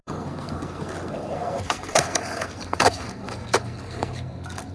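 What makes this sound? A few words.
skateboard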